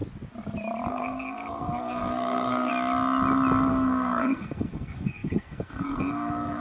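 A Cape buffalo bellowing in distress under a lion attack: two long, steady, drawn-out calls, the second beginning about five and a half seconds in. Short knocks and rustles from the struggle in the brush run underneath.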